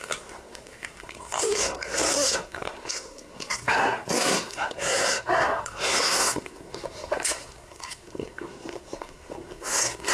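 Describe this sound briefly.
Close-up eating sounds: instant noodles being slurped from a fork and chewed, with bites of fried chicken wing, in irregular bursts with small wet clicks between them.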